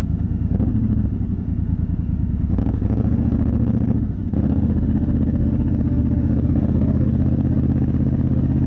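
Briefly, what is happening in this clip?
Triumph Scrambler 1200 XC's parallel-twin engine running under way, heard from the rider's seat.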